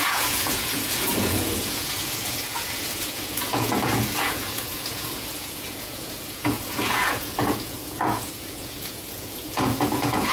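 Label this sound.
spatula and pan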